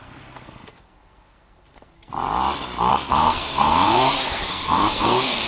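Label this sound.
brush cutter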